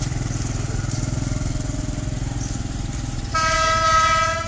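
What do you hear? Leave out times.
An approaching train running with a low rumble.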